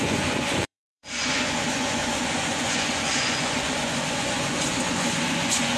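Steady mechanical rumble with a fine rhythmic texture, like a running engine or machine, cutting out completely for about a third of a second about a second in.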